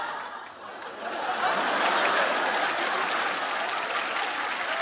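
Studio audience laughing and applauding, swelling about a second in and holding steady.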